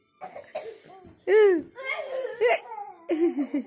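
Laughter from a child and an adult, in short choppy bursts, with a loud high-pitched cry about one and a half seconds in.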